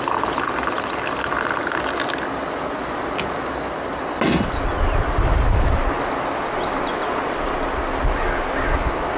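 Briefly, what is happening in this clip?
Camp cookware and gear being handled at the back of a van: several sharp metal clinks and knocks.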